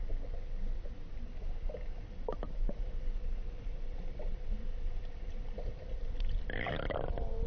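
Muffled low rumble of water against a camera held under water, with a few faint knocks and a louder gush of water about six and a half seconds in.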